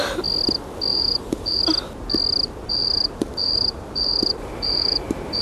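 Crickets chirping in an even rhythm, short high chirps about two a second.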